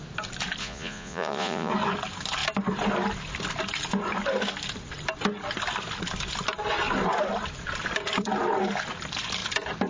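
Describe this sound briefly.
Raw stingray chunks tipped and pushed by hand off an aluminium plate into a pot of masala gravy: repeated wet plops and splashes, with sharp knocks of the plate against the pot.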